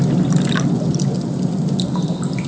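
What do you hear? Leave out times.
A designed ambient background: a steady low drone that slowly swells and fades, with irregular sharp dripping clicks scattered through it.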